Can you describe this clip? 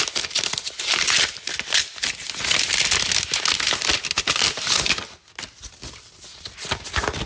Sound effects > Objects / House appliances
Opening Envelope Letter Mail
Standard business envelope being opened, and then enclosed paper document removed, unfolded, and ultimately crumpled up.